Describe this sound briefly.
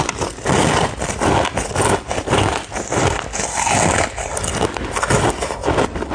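Hard ice crunching and crackling as a person bites pieces off a frosty block of frozen ice moulded in hexagonal cells and chews them.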